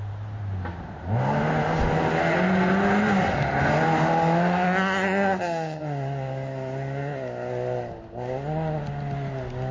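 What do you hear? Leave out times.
Rally car engine revving hard on a gravel stage, its pitch climbing through each gear and dropping back at every shift.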